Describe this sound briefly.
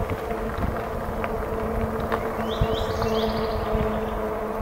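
Electric bike's motor humming steadily at one pitch, a buzzing whine, over a rough low rumble from the ride.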